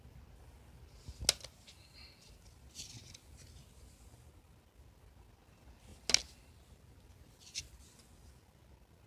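Pokémon trading cards being handled: a few sharp card snaps, the two loudest about one and six seconds in, with soft paper rustles between.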